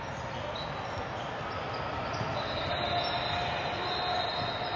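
Basketball game on an indoor court: the ball bouncing on the floor over the steady background din of play and voices.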